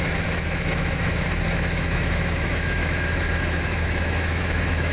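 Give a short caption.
Inside a diesel railcar under way: a steady engine drone over rolling track noise.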